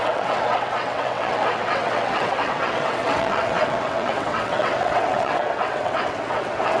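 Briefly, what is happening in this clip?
MTH Premier O-gauge model of a Pennsylvania Railroad Mikado steam locomotive and its passenger cars running on three-rail track, a steady rumble of wheels with a fast rhythmic clatter.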